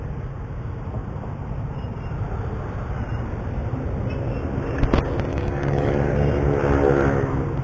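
Riding a motorcycle: steady wind and road rumble with the engine running. A sharp click comes about four and a half seconds in, then a droning engine note swells and fades over the last few seconds.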